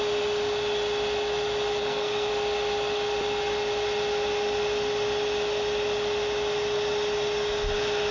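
CNC router spindle running at a constant speed: a steady high whine over an even hiss, cutting off suddenly near the end.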